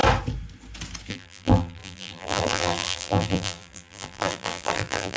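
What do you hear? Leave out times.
A deck of oracle cards shuffled by hand: an irregular run of soft clicks and flutters as the cards slide and riffle.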